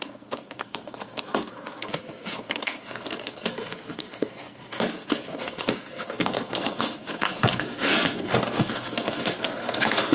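Cardboard microphone box being handled and opened by hand: irregular scrapes, taps and rustles of card, busier and louder in the second half, picked up by a camera's built-in microphone.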